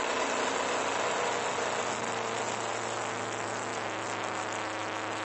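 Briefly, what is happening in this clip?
Motorcycle engine running under steady wind rush over the mount.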